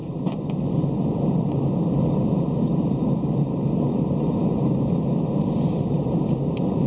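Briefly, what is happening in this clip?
Airbus A320 cabin noise with the engines at idle: a steady low rumble with a constant hum, heard from inside the cabin.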